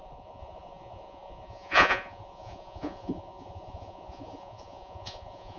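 A large steel axle nut cracks loose under a long breaker bar with one loud, sharp crack about two seconds in. Two lighter metallic knocks follow about a second later, and a faint click near the end.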